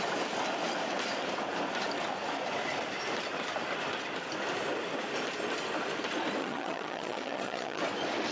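Passenger train carriages rolling past close by, their wheels clicking steadily over the rail joints.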